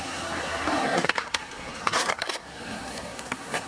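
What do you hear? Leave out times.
Skateboard wheels rolling on smooth concrete in a skatepark bowl, a steady low rumble. Several sharp clacks of the board against the concrete are heard through it.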